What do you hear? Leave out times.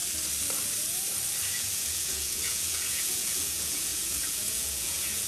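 Blanched chicory with garlic and chili pepper frying in oil in an aluminium frying pan, a steady sizzle, while it is stirred and tossed with metal tongs.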